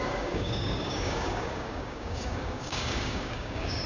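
Sports-hall background noise with a few scattered knocks and short high squeaks, typical of shoes on the court floor and shuttlecock hits.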